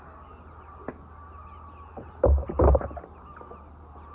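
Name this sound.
chickens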